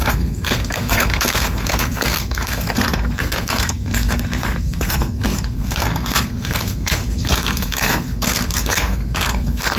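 Soft, irregular crinkling and rustling of packaging as a bundle of elastic lace bands is handled and counted through.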